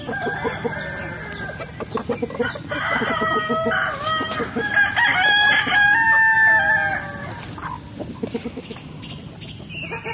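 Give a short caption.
Quail Brabanconne roosters crowing several times, each a long drawn-out crow, with hens clucking in between.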